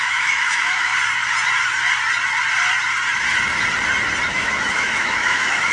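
A large flock of geese honking in flight, a dense chorus of many overlapping calls without a break.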